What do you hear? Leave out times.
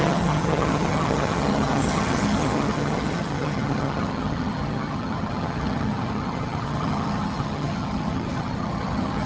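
City street traffic.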